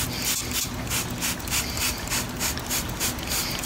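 Trigger spray bottle misting water onto perlite, in quick, faint, repeated hissing spurts, about three or four a second.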